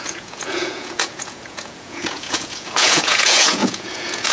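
Styrofoam pieces rubbing and crunching against each other as a hand presses and tucks them into place, with a sharp click about a second in and a louder scratchy rub a little before the end.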